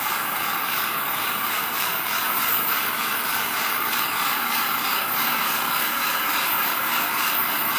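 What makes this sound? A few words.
welding torch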